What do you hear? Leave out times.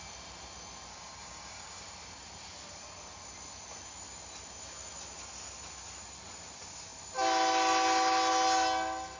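Freight train rolling by with steady wheel and car noise.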